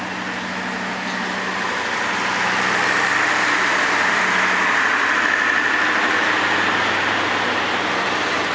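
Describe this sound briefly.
A CC201-class diesel-electric locomotive and its passenger coaches roll slowly past at close range during shunting.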